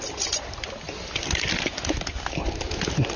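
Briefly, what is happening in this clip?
Handling noise on a rock: scattered sharp clicks and taps as metal forceps and a soft lure are picked up and set down after unhooking a hairtail, over a low steady rumble.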